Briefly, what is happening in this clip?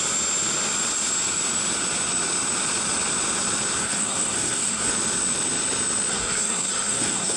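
Bell 412EP helicopter's twin turboshaft engines running on the ground, a steady loud rush under a high turbine whine.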